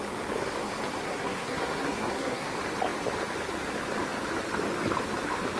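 A man gulping down a glass of wine, with a couple of faint swallows about two and a half and four and a half seconds in, over a steady rushing, water-like background noise.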